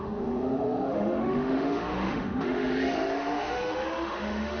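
Aprilia Tuono sport bike's engine revving loudly through an exhaust that has been cut open with the packing removed, so it runs almost like a straight pipe. The pitch climbs steadily, dips briefly about halfway, then climbs again and holds.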